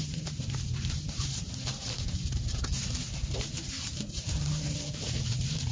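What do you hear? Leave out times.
Hands patting and pressing wet mud onto a mound.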